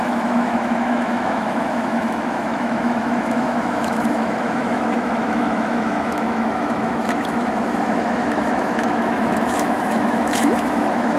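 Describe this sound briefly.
Trillium-class self-unloading lake freighter passing close by, with a steady low hum from its machinery over the rush of its wash on the water.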